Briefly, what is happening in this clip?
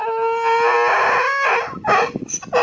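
Donkey braying.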